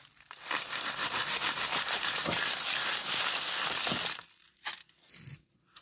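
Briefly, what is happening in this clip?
Rustling, crinkling noise in bursts.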